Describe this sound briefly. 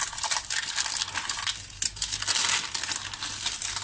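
Baking parchment crinkling and rustling as a sheet of sponge cake is turned over and handled on it.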